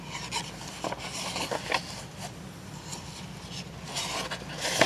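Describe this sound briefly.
Gel-printed paper pages of a handmade journal being handled and turned by hand.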